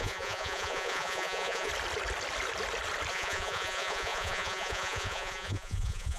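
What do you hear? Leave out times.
Small creek running steadily.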